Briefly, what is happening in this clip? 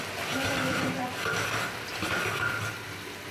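Kitchen clatter: metal utensils and cookware knocking and scraping in irregular strokes, with brief voices in the background.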